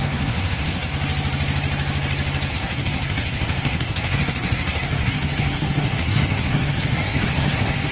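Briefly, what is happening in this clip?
Sawmill band saw running and cutting lengthwise through a large log: a steady machine hum under the continuous noise of the blade in the wood.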